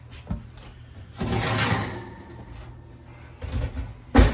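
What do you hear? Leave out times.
Oven door opened and an aluminium foil pan of baked ziti pulled out of the oven and set down: a series of clunks, knocks and short metal scrapes.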